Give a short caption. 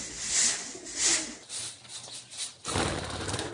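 Straw hand broom sweeping a dusty floor.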